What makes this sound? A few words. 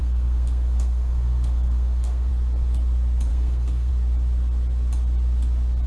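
electrical hum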